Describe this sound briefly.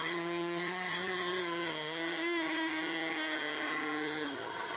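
Seagull 40 RC model airplane's engine running in flight, a steady drone whose pitch wanders as the plane turns.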